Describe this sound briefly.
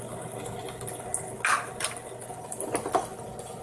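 Water trickling from a toy kitchen sink's faucet as a child rinses plastic cups under it. Sharp knocks of plastic cups against the plastic sink come now and then.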